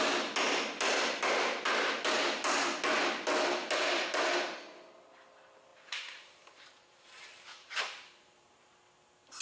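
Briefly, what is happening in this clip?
MIG welder stitch-welding thin car-body sheet metal.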